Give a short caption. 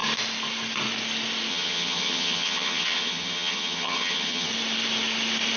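Chicken livers sizzling as they fry in hot oil in a stainless steel skillet.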